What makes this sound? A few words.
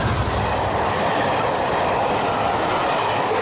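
train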